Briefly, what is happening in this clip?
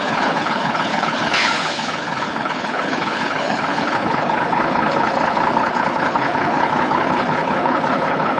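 Heavy diesel engine of a recovery truck running steadily with a double-decker bus in tow.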